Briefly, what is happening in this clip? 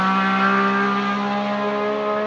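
1970 Ferrari 312B Formula One car's flat-12 engine at high revs.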